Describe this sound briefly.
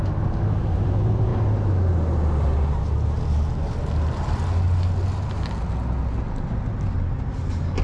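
Restaurant counter ambience: a steady low hum under faint background voices and clatter.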